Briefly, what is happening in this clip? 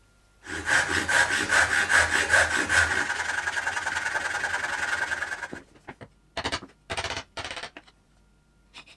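Hand-tool work on wood.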